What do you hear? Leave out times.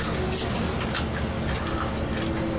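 Fried chicken being pulled apart by hand and eaten, giving faint, scattered crackles and smacks over a low steady hum.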